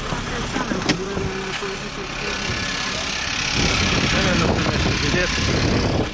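Minibus engine running with voices over it. About four seconds in, louder street traffic noise with a heavy low rumble takes over.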